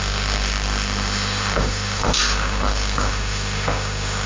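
Steady electrical mains hum, with a few faint taps and one brief scratchy swish of a stylus writing on an interactive touchscreen board.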